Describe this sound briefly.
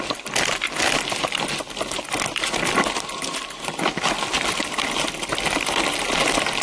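Bicycle tyres crunching over loose gravel, with the bike rattling.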